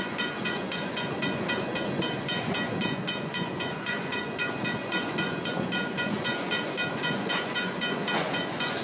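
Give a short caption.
A RACO mechanical crossing bell rings steadily in rapid, even strikes over the rumble and clatter of a passing freight train's boxcars and tank cars.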